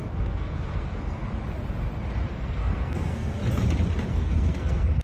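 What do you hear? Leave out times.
Outdoor harbour ambience.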